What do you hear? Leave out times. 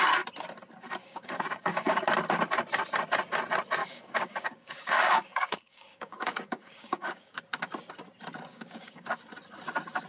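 Steel jaws being fitted back into a four-jaw lathe chuck and run in on their new screws: irregular metal-on-metal scraping and clicking.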